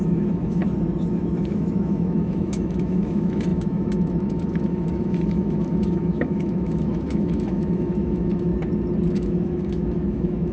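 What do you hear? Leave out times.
Airbus A320-214's CFM56 engines at idle thrust while taxiing, heard inside the cabin: a steady deep drone with a faint whine, and scattered light clicks.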